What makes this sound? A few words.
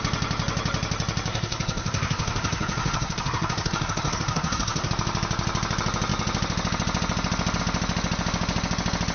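hydraulic press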